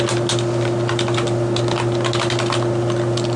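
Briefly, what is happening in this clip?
Typing on a computer keyboard: quick runs of keystrokes with short pauses between them, over a steady low hum.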